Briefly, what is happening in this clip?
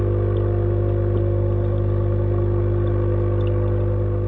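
Aquaponics tank's water pump humming steadily underwater: one strong low tone with a stack of fainter higher tones above it, and a few faint ticks.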